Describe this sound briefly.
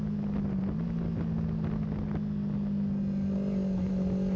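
Yamaha R3's parallel-twin engine running at part throttle, heard from the rider's seat under wind rush.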